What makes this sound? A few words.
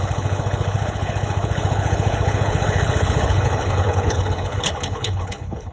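small engine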